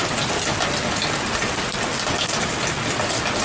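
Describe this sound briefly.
Steady rain falling, with many close, distinct drops pattering and ticking over the hiss.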